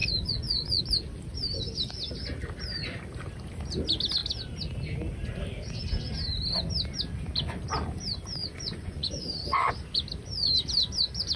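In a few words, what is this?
chicks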